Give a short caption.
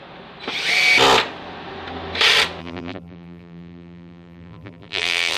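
Cordless drill-driver whirring in three short runs.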